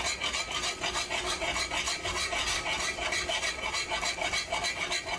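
Spoon stirring and scraping chicken around the bottom of a pot of browned sugar and hot oil, a fast, even run of scraping strokes, several a second, to lift off what sticks to the bottom.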